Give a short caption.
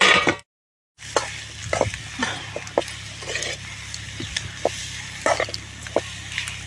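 Metal spoon stirring boti fry in a metal pan over a wood fire, scraping and knocking against the pan in short irregular strokes, with a faint sizzle of the frying meat underneath.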